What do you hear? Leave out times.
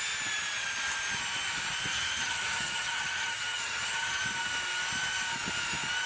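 Belt polisher running a 400-grit belt with rouge against a crankshaft rod journal turning in a crankshaft grinder, polishing it down to final size.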